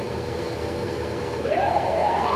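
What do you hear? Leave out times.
Steady rumble of idling vehicle engines and traffic.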